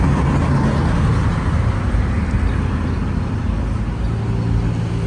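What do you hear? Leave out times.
Motor vehicles passing in street traffic.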